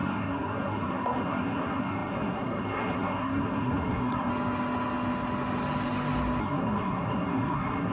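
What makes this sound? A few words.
coordinate measuring machine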